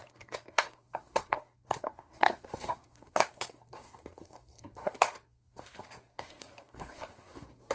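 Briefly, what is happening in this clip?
Plastic toy packaging and the cardboard box crinkling and tearing as a toy dinosaur figure is pulled free, in an irregular string of short sharp crackles.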